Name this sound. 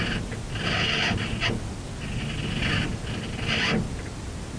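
servo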